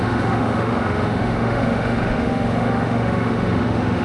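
ATV engine running steadily at a constant cruising speed, its drone holding one pitch throughout.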